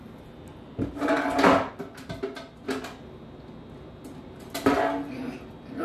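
A small hard object skittering and rattling across a tile floor in four bursts as a small dog bats and chases it.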